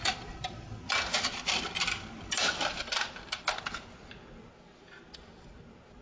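Typing on a laptop keyboard: irregular key clicks and taps for about four seconds, then stopping.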